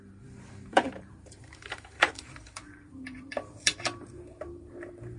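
Irregular clicks and light knocks of handling on a workbench, loudest about a second in, just past two seconds and near four seconds, over a faint steady hum.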